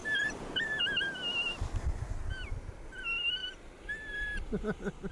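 Italian greyhound whining and crying in a string of high-pitched whines, upset and shivering, with a quick run of short, lower whimpers near the end. Wind rumbles on the microphone.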